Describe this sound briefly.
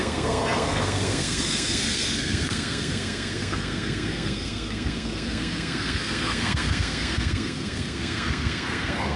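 Busy city street ambience.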